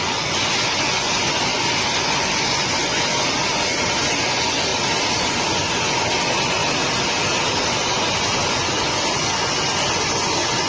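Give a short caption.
Automatic glass edge polishing machine running, its grinding and polishing wheels working the edge of a glass sheet as it travels along the conveyor. The sound is a loud, steady, continuous whirring hiss with a faint steady tone under it.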